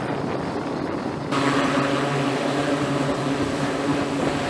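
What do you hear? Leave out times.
E-2 Hawkeye's twin turboprop engines and propellers running: a steady, loud drone with a low hum.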